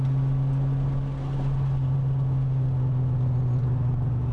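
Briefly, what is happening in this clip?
Honda B20-VTEC four-cylinder race car engine heard from inside the cabin, under hard throttle on track. Its pitch climbs slowly as the car accelerates.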